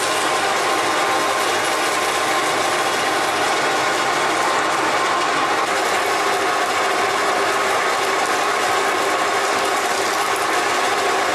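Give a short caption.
A machine running steadily with a continuous mechanical rattle.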